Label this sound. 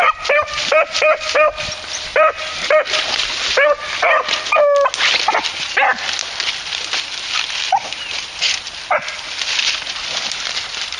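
dog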